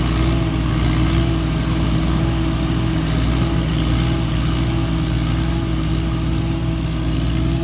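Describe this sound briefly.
Engine of a T. Charoen Kanchang 2017 tracked rice combine harvester running steadily under load while it harvests.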